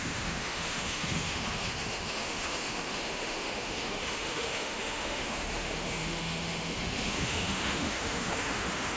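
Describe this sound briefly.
Floodwater rushing over a road, a steady broad rushing noise of fast-moving water.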